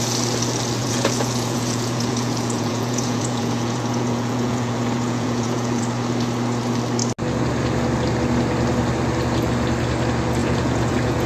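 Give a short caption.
Flour-coated eggplant slices sizzling in hot oil in a frying pan, a steady hiss with scattered crackles and occasional sharper pops. A steady low hum runs underneath.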